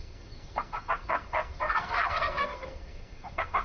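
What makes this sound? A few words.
turkey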